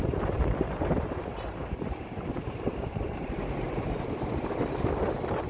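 Gusty sandstorm wind buffeting the phone's microphone: a dense, low, uneven rumble that swells and dips, with street traffic underneath.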